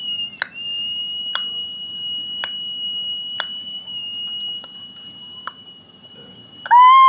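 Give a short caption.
A long steady high-pitched tone with scattered sharp clicks.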